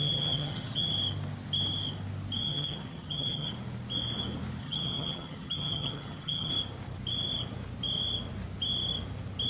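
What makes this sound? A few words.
whistle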